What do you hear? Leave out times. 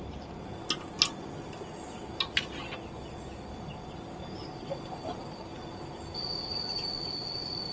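A few sharp clinks of a spoon against a metal wok as spicy paste is spooned over grilled chicken.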